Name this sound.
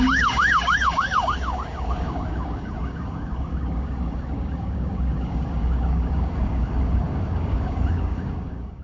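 police siren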